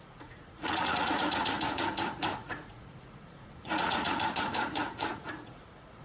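Small home-built gamma Stirling engine spun by hand twice, its mechanism clicking rapidly each time and slowing as it coasts down over a second or two: it nearly runs but does not keep going.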